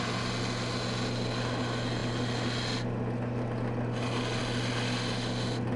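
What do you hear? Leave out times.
Wood lathe motor running steadily while a turning chisel cuts the spinning finial, shaping its ball.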